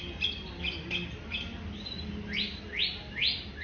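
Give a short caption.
Caged songbirds chirping: a run of short, quickly repeated high notes.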